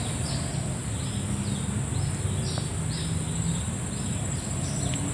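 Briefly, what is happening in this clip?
Steady high-pitched insect drone of crickets or similar insects, with a run of short repeated chirping notes over it.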